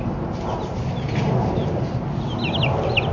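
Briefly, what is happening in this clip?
Young chicks peeping: many short, high, falling peeps in clusters, over a low steady background rumble.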